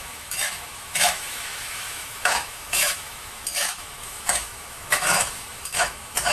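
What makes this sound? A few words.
wok stirring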